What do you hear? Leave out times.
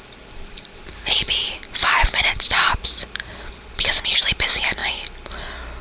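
A woman whispering in soft, breathy phrases.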